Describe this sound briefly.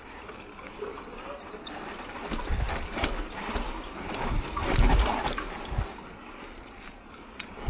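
Mountain bike riding down a rough dirt and rock trail: tyres rolling and skidding, with repeated knocks and rattles from the bike. Wind rumbles on the bike-mounted or helmet camera's microphone, and a thin high whine wavers through most of the ride.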